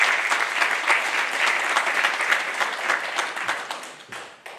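Audience applauding, the dense clapping thinning out gradually and ending in a few scattered last claps near the end.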